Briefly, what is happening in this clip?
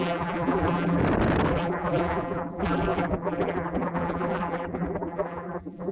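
Wind buffeting the camera's microphone.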